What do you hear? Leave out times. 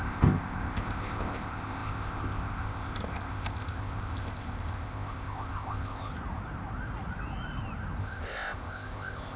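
An emergency-vehicle siren.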